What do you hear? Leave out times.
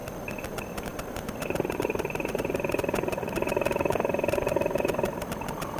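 Paramotor trike engine running steadily at reduced power.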